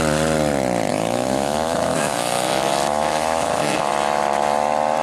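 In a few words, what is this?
moped engine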